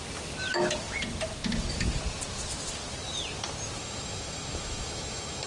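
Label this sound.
metal clink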